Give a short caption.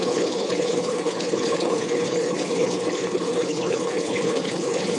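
Aquarium water circulating: a steady pouring, trickling flow with a constant low hum under it.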